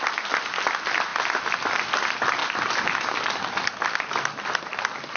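A room full of people applauding. The clapping is dense at first and thins to scattered claps near the end.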